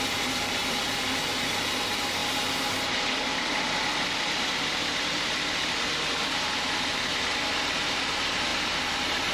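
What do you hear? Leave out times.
Band sawmill running, its blade cutting through a teak log.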